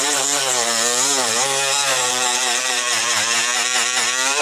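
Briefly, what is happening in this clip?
Etronix 550 12-turn brushed electric motor in the RC buggy running on the bench, turning the gearbox and wheels with a whine that rises and falls in pitch as the throttle is worked.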